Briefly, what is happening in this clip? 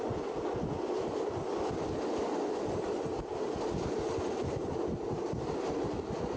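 Passenger train running steadily along the track: a continuous rumble of wheels on rails, heard from aboard a carriage, with uneven low thumps beneath it.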